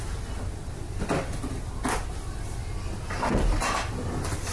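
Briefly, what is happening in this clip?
Scattered knocks and clunks, about ten spread irregularly.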